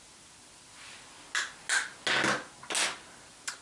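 A quick, irregular series of sharp clicks, starting about one and a half seconds in, the last one faint near the end, after a near-silent start.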